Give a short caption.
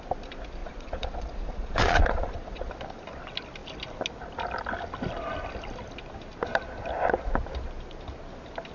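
Underwater recording: a low steady water hiss broken by several sharp knocks and clicks.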